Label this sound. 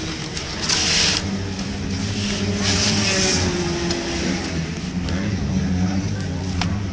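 kart engine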